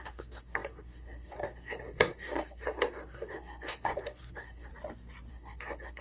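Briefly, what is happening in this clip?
Large dog chewing and gnawing on a beef cheek roll: irregular clicks and crunches of teeth working the dried hide.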